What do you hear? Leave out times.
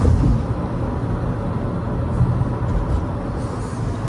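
Steady road and engine rumble inside a Honda car's cabin while it cruises on a highway, with a few brief faint ticks here and there.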